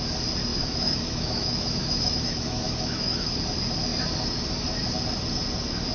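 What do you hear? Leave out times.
Crickets trilling steadily in the background as one unbroken high-pitched band, over a low steady hum.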